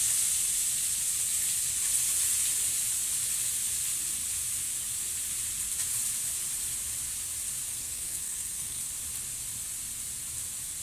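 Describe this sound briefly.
Halwa ingredients frying in hot fat in a steel kadhai.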